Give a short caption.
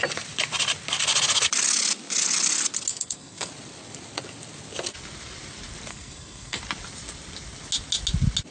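Knife shaving and scraping a thin piece of wood braced against a log: scattered sharp cuts and clicks.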